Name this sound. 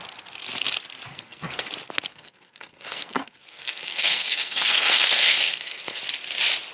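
footsteps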